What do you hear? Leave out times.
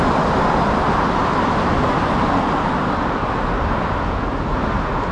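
City street traffic.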